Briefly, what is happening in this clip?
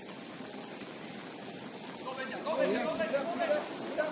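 Distant voices of spectators and players calling out across a soccer field over a steady hiss of light rain.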